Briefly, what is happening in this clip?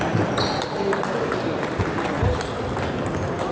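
Table tennis balls clicking off rubber bats and the table, many short sharp strikes from this match and neighbouring tables, over steady background chatter of voices in a large sports hall.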